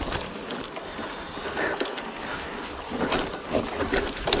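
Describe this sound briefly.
Hardtail mountain bike rolling down a dirt forest trail: tyres crunching over earth and roots, with irregular knocks and rattles from the bike over the bumps.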